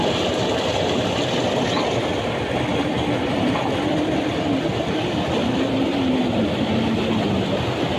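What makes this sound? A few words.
rushing water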